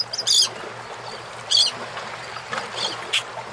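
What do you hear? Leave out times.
Birds calling again and again in short high calls.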